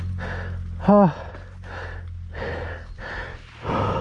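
A person breathing hard in quick, regular breaths, with a short voiced grunt about a second in. A motorcycle engine idles low underneath and fades out near the end.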